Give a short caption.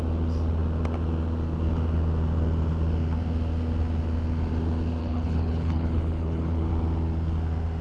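Steady low drone of a small aircraft's engine heard from inside the cabin in flight, loud enough to drown out talk.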